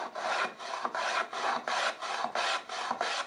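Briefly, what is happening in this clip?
Light scattered clicks and knocks of wooden parts being handled.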